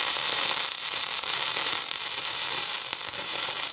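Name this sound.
welder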